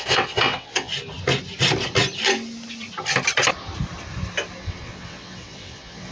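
Quick, irregular run of scrapes and knocks from a metal pocket-bike frame and tools being handled on a wooden table, then a faint low hum that stops shortly before the end.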